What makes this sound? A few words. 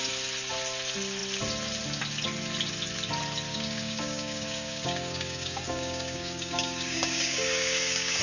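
frying onions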